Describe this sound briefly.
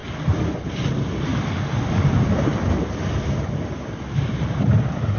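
Small waves breaking and washing up onto a sandy beach, with wind buffeting the microphone in low gusts.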